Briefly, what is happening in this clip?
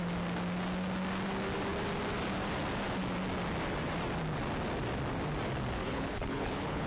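A banger racing car's engine, heard from inside the car at race pace.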